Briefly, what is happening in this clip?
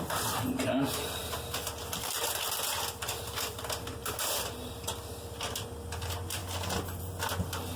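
Kitchen handling sounds from food preparation at a counter.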